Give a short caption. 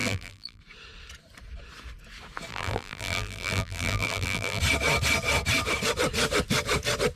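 Hand saw cutting through a dry dead log in quick, rhythmic back-and-forth strokes, with a ringing note from the blade under them. There are two bouts of sawing with a short pause between.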